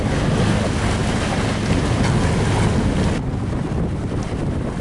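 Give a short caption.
Wind buffeting the microphone over the wash of the sea around a sailing yacht under way, swelling in gusts.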